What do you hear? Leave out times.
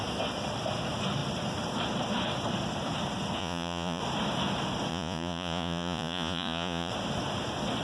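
Freight train backing past with its covered hopper cars leading: wheels rolling on the rails, getting louder as the cars come close.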